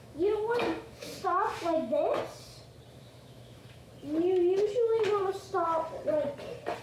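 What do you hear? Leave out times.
A child's voice talking in three short spells, with a few faint clicks in the pause between the first two.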